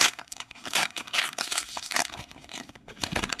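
Foil wrapper of a Pokémon trading-card booster pack crinkling in irregular crackles as it is torn open and handled by hand, easing off near the end.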